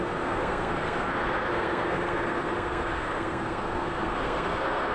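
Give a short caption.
Jet engines of an Air China Airbus A330-300 airliner as it comes in to land.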